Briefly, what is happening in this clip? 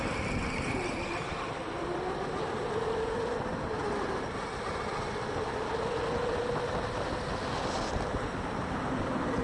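Onboard an electric go-kart at speed: the motor's whine rises and falls as the driver accelerates and lifts through the corners, over a steady rumble of the kart running on the track. A few brief high squeaks come through now and then.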